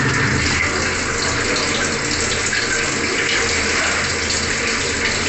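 LG top-load washing machine's jet spray showering water down onto the clothes in the drum: a steady splashing hiss with a low hum underneath. The spray is there to dissolve leftover detergent powder during the wash.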